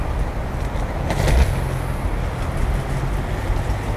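Skate wheels rolling over a park path, a steady low rumble with wind buffeting the microphone as the skater moves along. A brief sharper clatter comes about one and a half seconds in.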